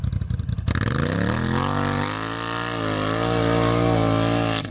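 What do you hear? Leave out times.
ATV engine revving: running low and uneven.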